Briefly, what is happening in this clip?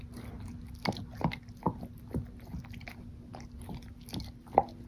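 A shepherd-mix dog gnawing and chewing a hard, long-lasting "everlasting" chew treat, with irregular clicks and crunches of teeth on the treat.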